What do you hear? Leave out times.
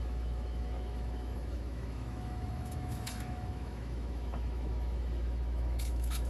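A steady low rumble throughout.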